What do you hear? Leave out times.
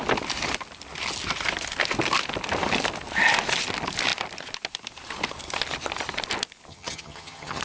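Polyethylene plastic sheeting rustling and crinkling as it is handled and worked along a PVC pipe, in a run of irregular crackles.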